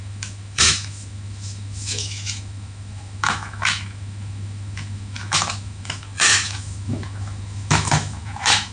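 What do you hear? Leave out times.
Blu-ray discs being pressed back onto the plastic hubs of a steelbook case's disc tray and the metal case closed: a scattered series of sharp plastic clicks and snaps.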